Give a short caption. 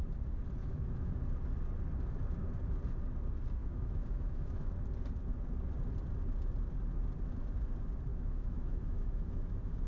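Perodua Myvi 1.5 H hatchback heard from inside the cabin while driving: a steady low rumble of engine, road and tyre noise, unchanging throughout.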